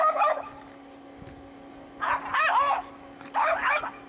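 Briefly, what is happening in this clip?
A dog barking in a run of about seven barks: the early ones drawn out with a wavering, whiny pitch, the last few short and sharp.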